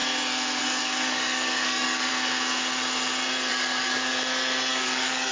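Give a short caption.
Fan-cooled two-stroke engine of a 1983 Yamaha SRV 540 snowmobile running at speed under way, its pitch creeping slowly upward.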